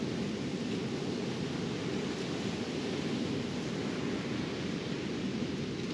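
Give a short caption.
Steady low rumble of surf breaking on the beach, mixed with wind on the microphone.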